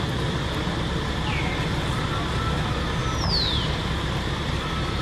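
Steady outdoor background rumble and hiss with a faint steady buzz. Two falling whistled calls cut through it: a short one about one and a half seconds in, then a longer, higher one past the middle, with a single sharp knock as it sounds, the loudest moment.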